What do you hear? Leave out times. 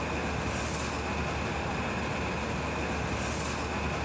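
Steady drone of a ship under way.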